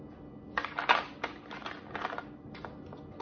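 Hands handling small plastic bags and containers of diamond painting drills: a cluster of light plastic clicks and rustles about half a second in, then a few softer clicks and ticks.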